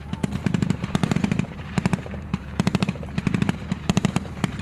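Automatic gunfire from rifles in short bursts, several rapid shots at a time, the bursts following one another about every half second to a second.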